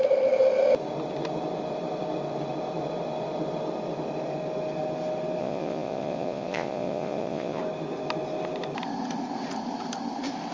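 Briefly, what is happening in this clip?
1-inch scale Burrell live steam model traction engine running, its single-cylinder steam engine working steadily.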